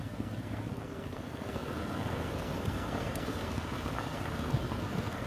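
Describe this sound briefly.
Chilli soybean sauce boiling hard in an iron wok over a wood fire, bubbling steadily.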